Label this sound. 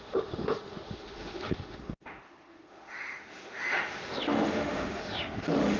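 crow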